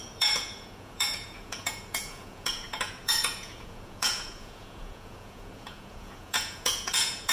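Steel spoon clinking against a glass mixing bowl while chopped fruit is stirred, in irregular sharp clinks with a short ring. The clinks pause for about two seconds in the middle, then come quickly four times near the end.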